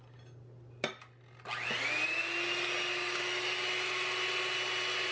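Electric hand mixer switched on about one and a half seconds in, its whine rising as the motor spins up and then running steadily as the beaters work an egg into creamed butter and sugar.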